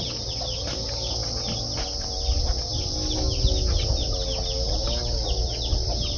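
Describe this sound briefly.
Hens clucking and calling in wavering, drawn-out phrases, over a steady high-pitched drone with short chirps in it. A few low knocks come now and then.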